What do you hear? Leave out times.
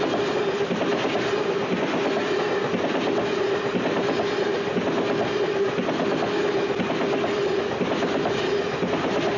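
Freight train of open-top coal cars rolling past: a steady rumble of steel wheels on rail, with a rhythmic clickety-clack as the wheel sets cross rail joints. A steady ringing tone runs above it.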